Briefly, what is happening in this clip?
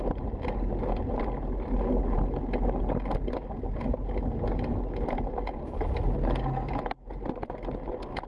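Mountain bike riding over a rough dirt trail: tyres crunching on the dirt and the bike rattling without pause.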